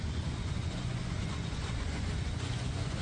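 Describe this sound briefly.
Road traffic on a wet, waterlogged street: vehicle engines running with a steady low rumble.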